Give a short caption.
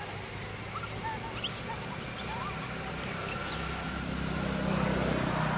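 Macaques squeaking during a scuffle.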